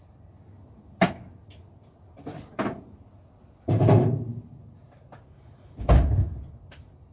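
A series of separate knocks and thumps, about six in all, the heaviest a deep thud about five and a half seconds in.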